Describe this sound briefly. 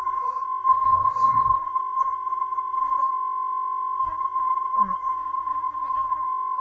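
NOAA Weather Radio 1050 Hz warning alarm tone, a single steady high beep that starts abruptly and holds unchanged, played through a laptop speaker. It is the alert signal that comes before a warning broadcast, here a severe thunderstorm warning.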